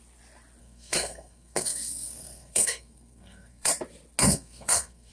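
A metal spoon scraping and clinking against a frying pan as ground beef and onions are stirred. About seven short strokes, with one longer scrape about two seconds in.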